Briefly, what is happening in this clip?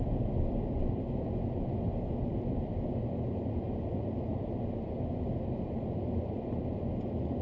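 Steady engine and tyre road noise of a car driving, heard from inside the cabin through a dashcam microphone.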